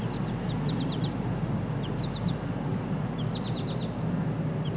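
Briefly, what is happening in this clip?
Small birds chirping.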